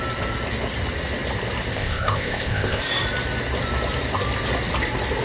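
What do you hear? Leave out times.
Steady loud hiss and rumble of stovetop cooking under a pan of simmering sauce, with a few sharp clinks of metal against the pan along the way.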